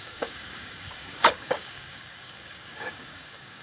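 Pork butt steak sizzling on the grate of a small wood-fired grill, a steady hiss, with four sharp clicks, the loudest about a third of the way in.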